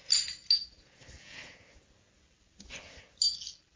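A metal spoon scraping seeds and stringy pulp out of a halved spaghetti squash, with soft scraping and three short, sharp, ringing clinks of the spoon: two within the first second and one about three and a half seconds in.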